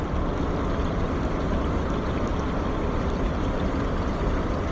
Mariánské Radčice, Tschechien - artificial pond, water inflow
near Mariánské Radčice, ever changing landscape, water inflow into a little artificial pond, night ambience near brown coal mine (Sony PCM D50, Primo EM172)
Mariánské Radčice, Czechia, September 2017